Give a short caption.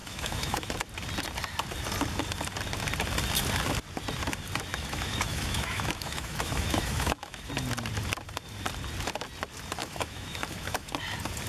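Steady rain pattering on leaves and the ground: a dense, continuous crackle of drops.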